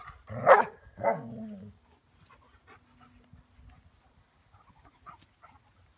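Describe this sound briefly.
Dogs at rough play, Giant Schnauzers with a Berger Picard: a low growl.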